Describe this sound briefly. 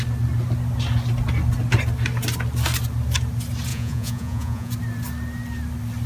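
A steady low mechanical hum, engine-like.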